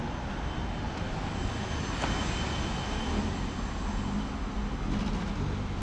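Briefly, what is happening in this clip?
City street traffic: a steady rumble of road vehicles.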